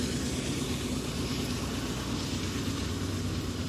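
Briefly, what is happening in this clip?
A diesel locomotive's engine running loud and steady, a low pitched drone over rumbling noise.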